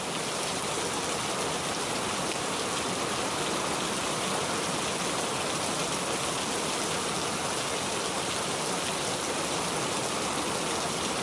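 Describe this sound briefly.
Steady heavy rain falling on a corrugated sheet roof and bare earth, with water streaming off the roof's edge.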